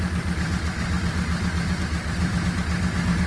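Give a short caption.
1986 Yamaha Venture 1300's liquid-cooled V4 engine idling steadily while its four carburettors are being balanced.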